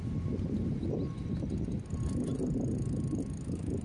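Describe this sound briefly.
Wind buffeting the microphone of a camera on a moving bike, a dense low rumble.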